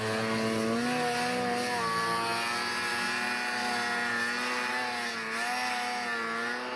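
Snowmobile engines running steadily, their pitch rising and falling slowly with the throttle.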